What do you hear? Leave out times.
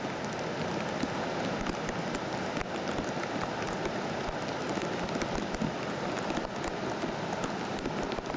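Steady hiss of rain and rushing floodwater in a flooded desert wash.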